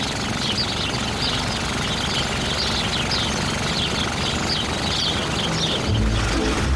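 Background birdsong: many short, high chirps repeating over a soft steady hiss. A louder, low sound comes in about five and a half seconds in.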